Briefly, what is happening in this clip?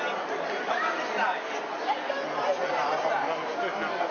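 A dog barking and yelping a few times over steady crowd chatter.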